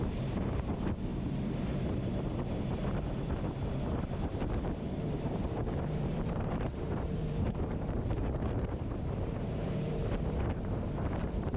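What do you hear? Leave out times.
Twin MAN V8 1200 hp marine diesel engines running steadily at speed, driving Marine Jet Power 350X waterjets. The rush of the jet wake and wind buffeting the microphone come through with them.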